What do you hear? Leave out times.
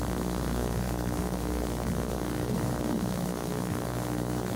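Steady electrical mains hum with hiss, the background noise of an old 1970s videotape soundtrack.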